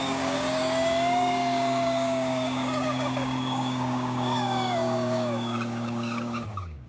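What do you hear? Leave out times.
Isuzu Trooper doing a burnout: the engine is held at high revs while a spinning tyre squeals, the squeal wavering up and down in pitch.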